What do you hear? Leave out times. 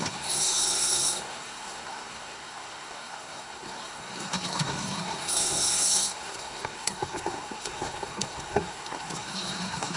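Scuba diver breathing through a regulator underwater.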